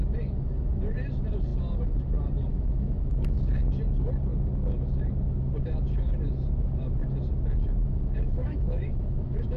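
Steady, loud drone of a moving vehicle's engine and road noise as heard inside the cab, with muffled, indistinct voices under it.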